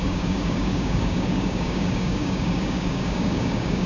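Steady low rumble of a car driving along, road and engine noise heard from inside the cabin.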